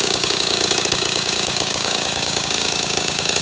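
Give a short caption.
Stihl chainsaw sawing through a eucalyptus log at full throttle, with short dips in speed.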